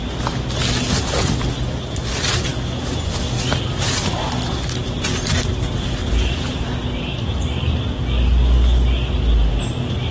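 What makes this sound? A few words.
footsteps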